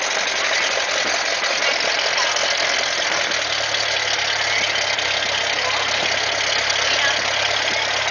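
Light single-engine airplane's piston engine and propeller running at idle just after being started, heard from inside the cockpit as loud, steady noise. A steady low drone sets in about three seconds in.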